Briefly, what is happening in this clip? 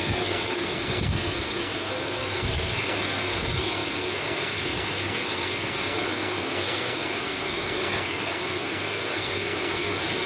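Metal lathe running steadily, spinning a motor pump rotor shaft in its chuck: a continuous machine hum and whine. A few short sharp knocks stand out.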